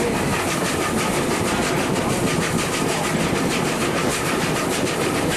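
Train running steadily with a small steam tank locomotive hauling an open passenger carriage: constant noise of the wheels on the rails and the running gear, heard from aboard the carriage.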